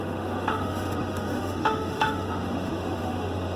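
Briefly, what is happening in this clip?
Handling noise from a camera being moved around under a car: a steady rustling hiss over a low hum.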